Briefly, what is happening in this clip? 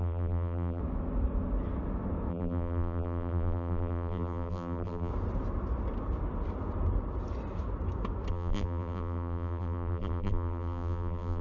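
Cabin noise of a BMW 318d diesel car on the move.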